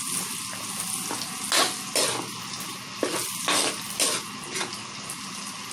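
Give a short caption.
Pork and chopped onion sizzling steadily in a metal wok, with a metal spatula clinking and scraping against the pan at irregular moments as they are stirred.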